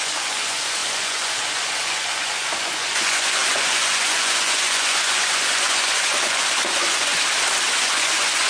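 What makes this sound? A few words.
deep fryer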